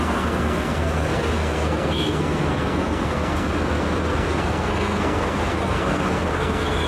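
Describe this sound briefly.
Steady road traffic noise with a continuous low engine hum under it.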